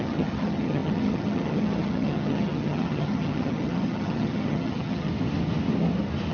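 Tezgam passenger train moving slowly as it comes to a stop at a station: a steady rumble of the coaches with a constant low hum.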